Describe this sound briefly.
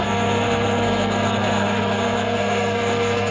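Mobile crane's diesel engine running steadily under load, with a steady whining tone over the engine note.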